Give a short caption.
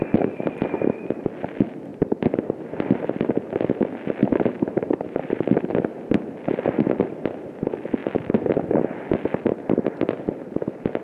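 Many distant fireworks going off at once across a town: a continuous dense crackle of bangs and pops with no pause.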